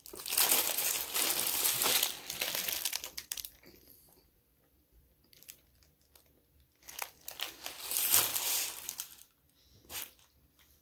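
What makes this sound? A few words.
paper wrapper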